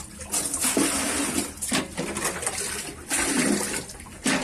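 Water splashing and sloshing as buckets scoop water out of a small pond: four or five separate splashes at uneven intervals.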